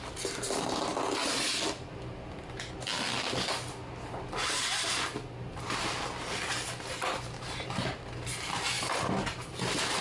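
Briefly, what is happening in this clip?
Packaging of a boxed ice cream maker being opened and handled: irregular rustling and scraping, with several short knocks.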